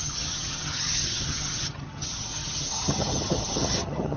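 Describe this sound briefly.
Compressed-air blow gun hissing in three long blasts with short breaks between them, blowing dust out of a car's rear seat and floor area.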